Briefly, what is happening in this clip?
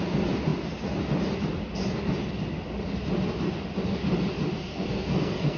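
Keihan 8000 series electric train passing a level crossing, its wheels running over the rails in a steady noise.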